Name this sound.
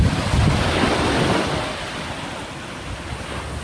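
lake waves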